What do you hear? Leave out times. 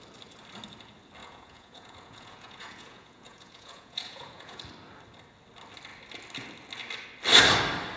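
Velcro on the performer's costume and on the inside of the cone rubbing and catching: a faint crackling with scattered clicks.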